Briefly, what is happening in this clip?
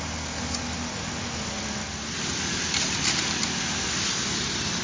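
Steady low rumble of distant road traffic.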